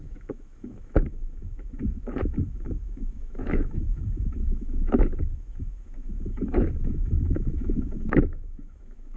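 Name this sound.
water lapping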